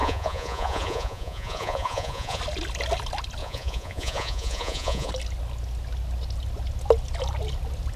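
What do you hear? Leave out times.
Water streaming and trickling out of waterlogged skate shoes lifted out of a shallow creek, swelling and fading in bursts, with splashing as feet move in the water. A low steady rumble runs underneath.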